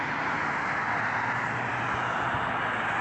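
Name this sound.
vehicle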